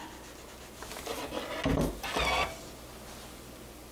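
An electric clothes iron set down with a single thud about two seconds in, followed by a brief rustle of fabric and freezer paper being handled. Before the thud, only faint room sound while the iron presses the freezer paper to the fabric.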